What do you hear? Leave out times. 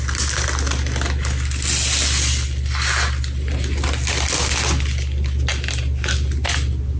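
Small plastic bag of resin diamond-painting drills crinkling as it is opened and handled, with the drills poured and rattling into a plastic drill tray, in scattered clicks and short rustles.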